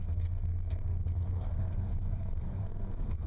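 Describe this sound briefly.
Steady low rumble of a bus engine and tyres on the road, heard from inside the moving bus.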